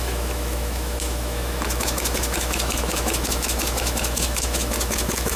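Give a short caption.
Paintbrush stippling resin into fiberglass mat.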